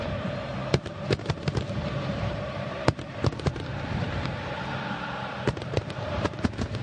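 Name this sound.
firecracker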